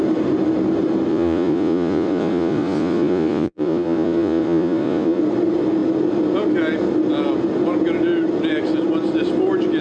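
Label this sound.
propane forge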